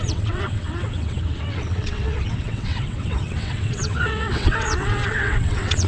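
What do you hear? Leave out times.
Birds calling: a mix of short calls repeated in quick runs and high, thin chirps scattered throughout.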